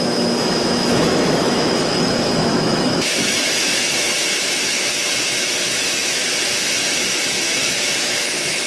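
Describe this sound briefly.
Steady, loud machinery noise in a plastic drum factory.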